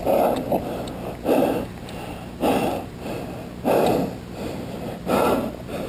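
A person breathing hard, about six heavy breaths spaced roughly a second or so apart.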